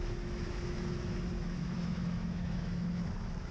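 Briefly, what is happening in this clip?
Honda VFR800's V4 engine running at road speed, its pitch shifting a little with the throttle, under steady wind noise on the microphone.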